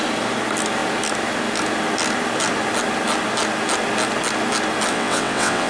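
Quarter-inch ratchet clicking in a steady run of short ticks, about two or three a second, as it tightens a hose clamp on a block-off cap over the PCV port.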